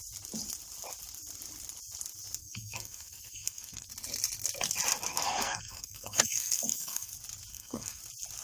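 Gözleme frying in oil in a non-stick pan, giving a steady sizzling hiss, with a wooden spatula now and then knocking and scraping against the pan and the bread. One sharper knock comes about six seconds in.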